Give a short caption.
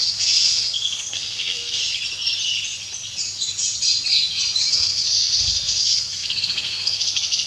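Outdoor background of birds and insects chirping, a steady dense high-pitched chirring.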